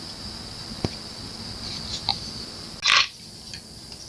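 Mostly quiet handling of a cast resin dish: two faint clicks, then one short tap just after three seconds in as the hard resin sakura dish is set down on the paper-covered work surface.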